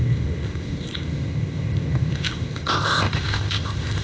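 A person chewing a mouthful of crunchy snack: a few faint crunches, then a run of louder crunches about three seconds in.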